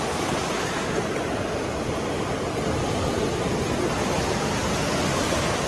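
Caspian Sea waves breaking and washing up onto a shell beach: a steady rush of surf.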